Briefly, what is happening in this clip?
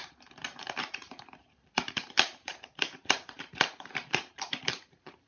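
Plastic slime tub and lid being handled and pushed shut.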